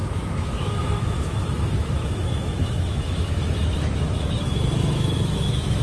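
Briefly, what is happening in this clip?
City street traffic heard from a moving vehicle: a steady low rumble of engines and road noise.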